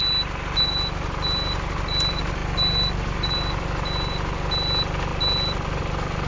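Tata truck's diesel engine idling with a steady low rumble, heard from inside the cab. A high-pitched warning beeper sounds nine short, evenly spaced beeps, about one and a half a second, then stops.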